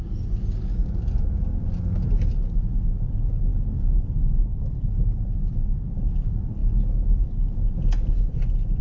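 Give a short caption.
Jaguar XF's 3.0-litre V6 diesel heard from inside the cabin while driving slowly: a steady low rumble of engine and road noise, with scattered light clicks and ticks.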